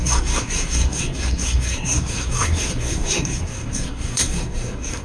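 Wooden rolling pin rolling dough thin on a floured surface, a repeated rubbing as it goes back and forth. One sharp click about four seconds in.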